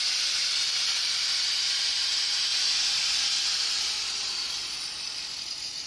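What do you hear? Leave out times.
A power tool stripping old paint and rust from a metal fire escape.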